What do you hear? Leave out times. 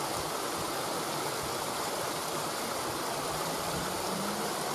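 Steady rushing of water cascading over rocks in a small stream.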